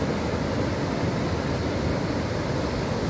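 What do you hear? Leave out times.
Heavy surf of the Indian Ocean breaking on a sandy beach: a steady, low rumble of waves with no breaks.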